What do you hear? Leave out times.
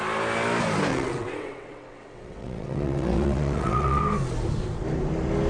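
Twin-turbocharged V8 of a 1957 Chevrolet Bel Air restomod on the road, its pitch rising and falling repeatedly as it accelerates and changes gear.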